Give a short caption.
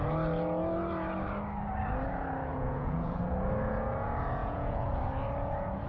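Cars drifting: engines revving up and down again and again, with tyres squealing and skidding. Wind buffets the microphone throughout.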